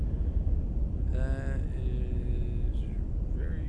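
Low, steady rumble of a nuclear test explosion's blast, like continuous thunder.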